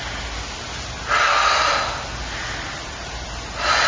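A woman breathing hard with exertion while working dumbbells: one sharp, breathy exhale a little over a second in, and another starting at the end.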